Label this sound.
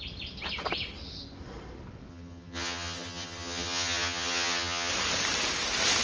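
leaf litter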